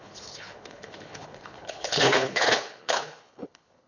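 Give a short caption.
Brown packing tape being pulled off its roll.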